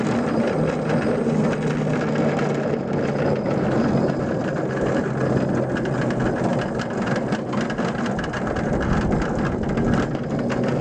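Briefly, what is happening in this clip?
Ride-on 5-inch-gauge Whitcomb locomotive running steadily along its track, a constant running noise dotted with many small clicks and rattles.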